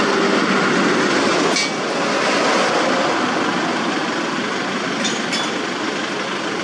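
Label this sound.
background noise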